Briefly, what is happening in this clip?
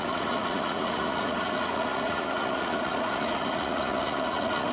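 Steady idling truck-engine drone from the lined-up radio-controlled model trucks' sound units, running without pause.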